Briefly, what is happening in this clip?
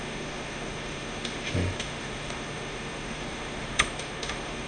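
Several scattered computer mouse and keyboard clicks over steady microphone hiss.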